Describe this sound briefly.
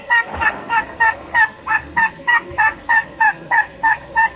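Domestic tom turkey gobbling in two long runs of rapid rattling notes.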